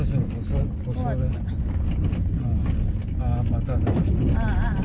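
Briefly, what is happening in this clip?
Car driving on a rough unpaved gravel track, a steady low rumble of engine and tyres on the dirt heard from inside the cabin, with voices talking over it at times.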